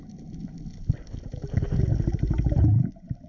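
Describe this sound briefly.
Muffled underwater rush and gurgle of water moving past a swimming diver.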